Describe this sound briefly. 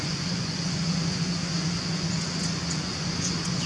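Outdoor ambience: a steady low hum, like a running engine, under a steady high-pitched drone.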